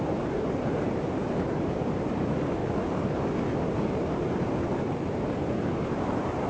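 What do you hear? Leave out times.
Steady rush of wind and road noise from travelling at highway speed.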